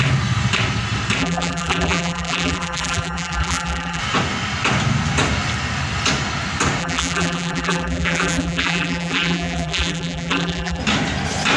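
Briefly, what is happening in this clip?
A steel spoon clinking and scraping against a steel plate of rice, with chewing and mouth noises of eating; many short irregular clicks.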